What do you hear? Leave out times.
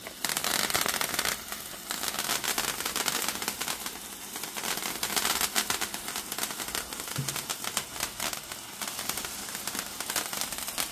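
Handheld ice sparkler burning: a continuous spray of sparks, hissing with dense crackling.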